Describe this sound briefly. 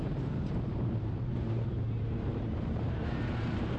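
A four-cylinder race car engine heard from on board, revving up and dropping back several times as the car accelerates and lifts, over steady wind and road noise.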